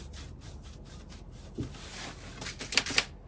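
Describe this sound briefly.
A paintbrush rubbing and scrubbing across a painted board as sealer is brushed on: soft, faint brushing with fine ticks of the bristles.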